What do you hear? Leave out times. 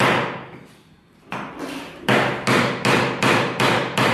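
Hammer driving nails into the timber base of a plywood column formwork box.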